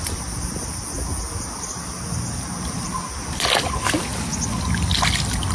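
A snakehead slipping back into shallow water among bankside grass: water trickling and sloshing, with a sharper splash about two-thirds of the way in and a few smaller ones after.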